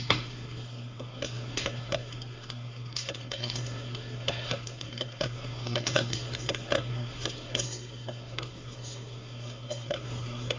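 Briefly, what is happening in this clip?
Teddy bear (long-haired Syrian) hamster eating from a pile of seed mix: quick, irregular little clicks and crunches of seeds being cracked and chewed and the mix being picked through.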